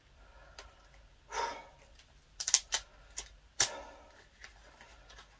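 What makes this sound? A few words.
breathing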